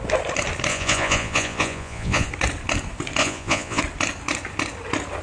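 Footsteps of several people walking on dry, gritty dirt, a regular crunching tread of about four steps a second.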